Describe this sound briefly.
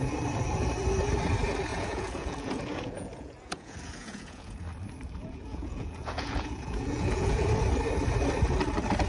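Small dirt bike being ridden on a dirt track, heard from its handlebars: wind rushing over the microphone and the engine running, its revs rising and falling, with sharp knocks and rattles from the bumps.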